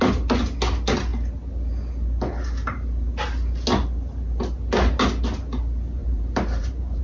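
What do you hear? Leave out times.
A spoon scraping a skillet and tapping against a plastic canning funnel and glass jar as cooked ground meat is spooned into the jar: a string of irregular clicks and knocks over a steady low hum.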